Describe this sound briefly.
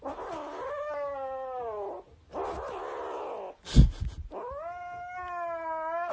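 Kitten yowling in about four long, drawn-out, wavering calls.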